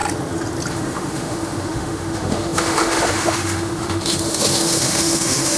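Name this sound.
water tap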